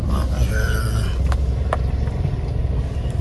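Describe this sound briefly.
Steady low rumble of a car's engine and tyres, heard from inside the moving car's cabin.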